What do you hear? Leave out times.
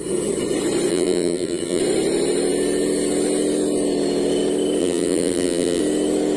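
Radio-controlled hydraulic wheel loader working.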